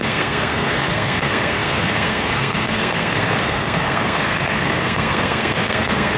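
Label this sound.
rain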